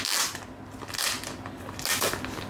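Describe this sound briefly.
Gloved hands handling a plastic-wrapped Blu-ray case, with small clicks and rustles.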